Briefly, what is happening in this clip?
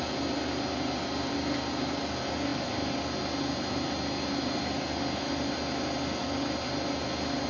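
Siemens Siwamat iQ 716 front-loading washing machine spinning at high speed, with a steady motor whine.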